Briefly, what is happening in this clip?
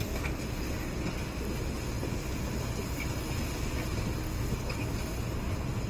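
Crawler bulldozer's diesel engine running steadily under load as its blade pushes up broken asphalt track surface, with a few brief knocks from the breaking pavement.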